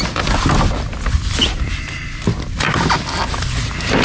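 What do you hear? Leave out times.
Scattered knocks and thunks of fishing gear being handled against a plastic fishing kayak, about half a dozen, with small clicks between them, over a low steady rumble.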